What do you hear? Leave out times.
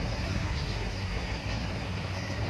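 Outdoor riverside ambience: a steady hiss over a low rumble, with short high chirps repeating irregularly throughout.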